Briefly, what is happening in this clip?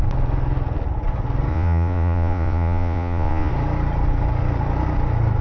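Royal Enfield Himalayan motorcycle being ridden along a mountain road: its engine runs steadily under heavy wind noise on the microphone.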